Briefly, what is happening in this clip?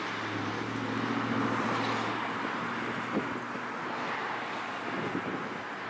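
Continuous roar of jet airliners and traffic on a busy highway.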